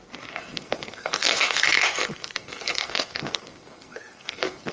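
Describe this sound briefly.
Plastic parcel wrapping crinkling and tearing in irregular bursts as it is picked and cut open by hand.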